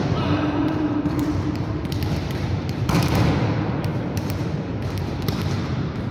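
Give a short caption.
Volleyballs being hit and landing on the floor of a large sports hall during a spiking drill: irregular sharp slaps and thuds, a dozen or so, echoing in the hall.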